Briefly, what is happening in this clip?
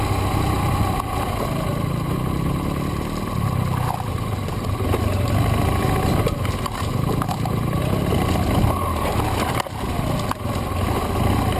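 BMW GS adventure motorcycle engine running under way off-road.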